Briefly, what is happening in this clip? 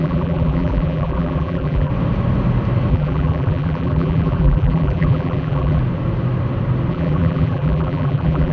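Vehicle moving along an open road: a steady low rumble of road and running noise with a faint constant whine.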